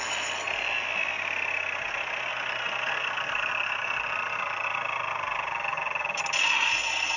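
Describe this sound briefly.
Makita abrasive cut-off (chop) saw running at full speed, its half-worn abrasive wheel cutting through steel tubing in a shower of sparks.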